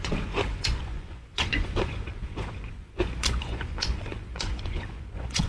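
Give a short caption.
A person chewing goat offal close to a clip-on microphone.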